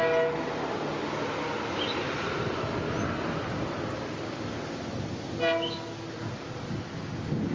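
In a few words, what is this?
diesel train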